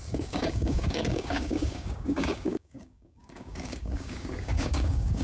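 Footsteps on a paved street, irregular scuffing steps over a low rumble of wind on the microphone. The sound cuts out for about half a second midway, then resumes.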